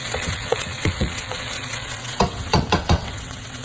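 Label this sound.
frying food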